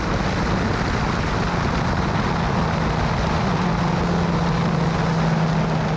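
Onboard sound of a Ford-powered F2000 formula car at speed: a steady engine drone under heavy wind and rushing noise, beginning to fade near the end.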